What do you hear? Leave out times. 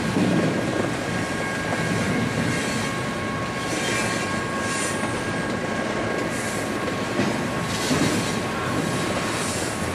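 Double-stack intermodal freight train rolling slowly through a rail yard: a steady high wheel squeal over the rumble and clatter of the cars, with occasional sharp clanks.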